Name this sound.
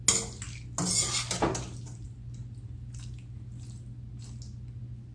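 spoon and pan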